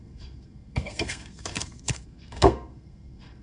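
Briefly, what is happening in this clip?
Cardboard trading cards being handled and flipped through by hand.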